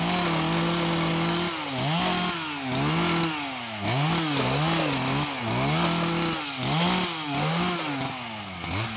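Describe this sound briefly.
Husqvarna 181 SE two-stroke chainsaw cutting branches off a felled pine, revved up and down in quick repeated bursts.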